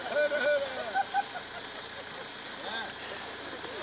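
Indistinct voices of several people talking, busiest in the first second and a half, over a steady background noise.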